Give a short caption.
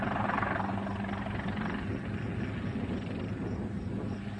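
Light helicopter flying low.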